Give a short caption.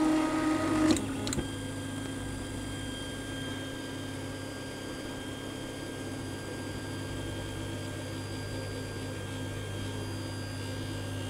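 Anet A8 3D printer homing all axes: its stepper motors give a faint, steady humming whine as the print head and bed travel.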